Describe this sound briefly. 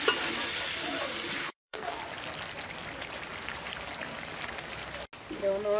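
Chicken pieces frying in masala and oil in a steel karahi, sizzling, with a metal spatula stirring and scraping the pan.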